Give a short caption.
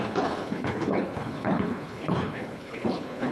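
A basketball game in a gym: the ball bouncing on the court and thudding off hands, rim or floor in repeated irregular impacts, with players' indistinct voices and calls mixed in.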